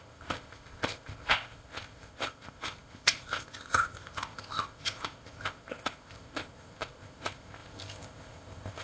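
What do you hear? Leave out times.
Tanghulu being bitten and chewed close up: the hard sugar-candy shell cracks and crunches in many sharp, irregular snaps, mixed with wet chewing of the fruit inside.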